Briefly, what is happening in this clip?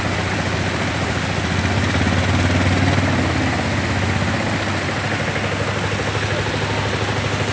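Floodwater rushing steadily over a submerged road and across rocks.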